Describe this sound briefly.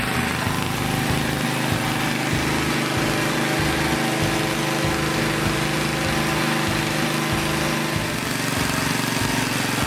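Rebuilt Wisconsin AKN single-cylinder air-cooled engine on a Bolens Ridemaster garden tractor running steadily after its first start-up.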